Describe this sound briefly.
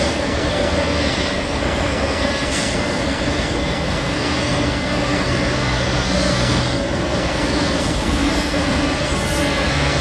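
BNSF intermodal freight train's container and trailer cars rolling past at steady speed: a continuous rumble of steel wheels on rail, with faint steady ringing tones over it and an occasional sharper knock.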